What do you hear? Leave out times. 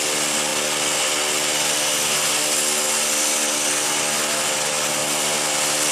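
Airbus A321-211's CFM56-5B turbofan engines running at taxi idle as the airliner rolls past: a steady hum with a hiss over it.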